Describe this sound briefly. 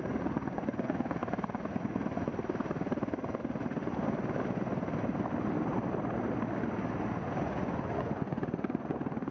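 Sikorsky S-64 Skycrane heavy-lift helicopter hovering low over water with its snorkel down, its twin turboshaft engines and six-blade main rotor running steadily, a thin high turbine whine over the rotor noise.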